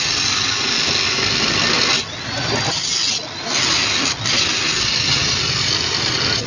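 Electric angle grinder working the joint of a steel square-tube frame, a loud steady grinding sound that drops off briefly several times, about two, three and a half and four and a half seconds in and again near the end.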